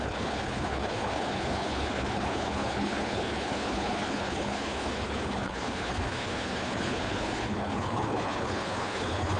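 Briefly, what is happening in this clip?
Cars driving slowly through deep floodwater, the water rushing and splashing around them in a steady wash, with engines humming underneath.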